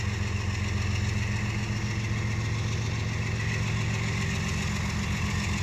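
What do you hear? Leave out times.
Diesel locomotives of a freight train, a Canadian Pacific unit and an EMD F59PH, running with a steady low engine drone and a fast pulsing beat as the train backs slowly past.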